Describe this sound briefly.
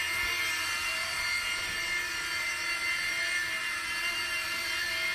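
E-flite Blade mSR micro RC helicopter in flight: a steady high-pitched whine from its small electric motors and spinning rotor, the pitch wavering slightly as the throttle shifts.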